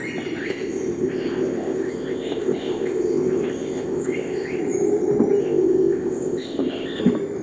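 Rainforest birds calling: many short chirps and whistled notes repeating over one another above a steady low hum.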